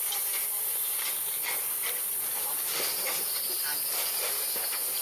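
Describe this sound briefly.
Steady high-pitched insect buzz with scattered short clicks.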